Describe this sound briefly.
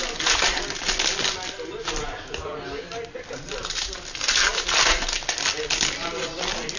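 Foil trading-card pack wrappers being torn open and crinkled by hand, in bursts of crinkling and tearing.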